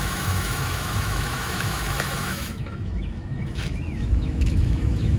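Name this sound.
rooster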